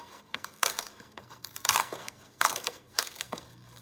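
Foam (styrofoam) takeout clamshell being pulled apart, its lid twisted off at the hinge. The foam gives a series of sharp crunches and creaks, about seven over a few seconds.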